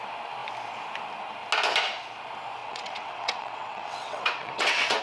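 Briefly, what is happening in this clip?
Hand tools working the bolts of a motorcycle's primary cover.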